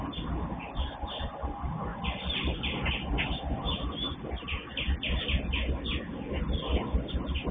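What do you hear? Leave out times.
Many birds chirping over a low, distant rumble from approaching diesel freight locomotives, which slowly grows louder.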